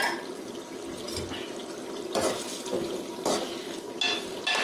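Metal spoon stirring chicken pieces in a simmering tomato gravy in a metal cooking pot: steady wet sizzling and bubbling, with a few short scrapes and clinks of the spoon against the pot in the second half. The tomatoes have cooked down into the gravy.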